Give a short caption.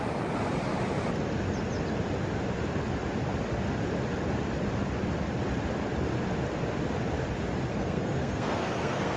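Rushing water of a rocky mountain stream running over boulders and riffles, a steady even rush.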